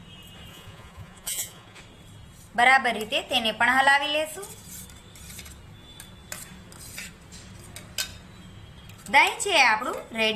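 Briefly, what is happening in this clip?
A steel spoon stirring batter in a stainless-steel bowl, clinking and ticking against the bowl in a quick string of light strikes.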